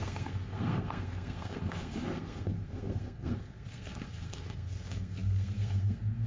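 Soap-soaked foam sponges squeezed and pressed by gloved hands, with wet squelching and crackling suds and scattered sharp clicks. A low hum grows stronger near the end.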